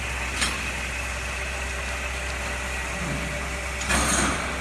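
Propane-fuelled Nissan forklift engine idling with a steady low hum. A small click about half a second in and a brief clatter a little over three and a half seconds in.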